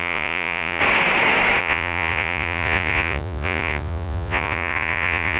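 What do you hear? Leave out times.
Steady hiss from an outdoor camera microphone in the rain.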